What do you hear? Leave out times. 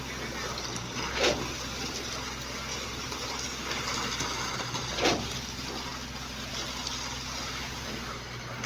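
Concrete pump's engine running steadily.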